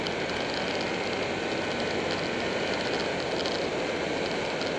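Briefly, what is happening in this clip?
Buell 1125R's V-twin engine running at speed on the road, under a heavy steady rush of wind and road noise.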